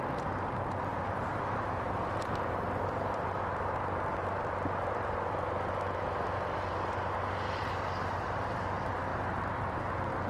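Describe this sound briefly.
The AT-10 blimp's engines and ducted propellers running steadily, a constant engine drone with a steady hum under it.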